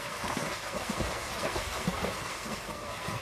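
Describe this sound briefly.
A horse wading through shallow lake water, its legs splashing faintly under steady wind noise on the microphone.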